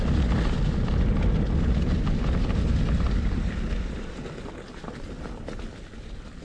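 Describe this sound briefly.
Wind buffeting the microphone over the rumble of a mountain bike riding a rough trail. It is loud and steady.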